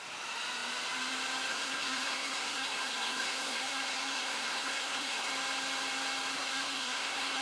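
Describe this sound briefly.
Water gushing from a hose outlet over a flooded wool rug.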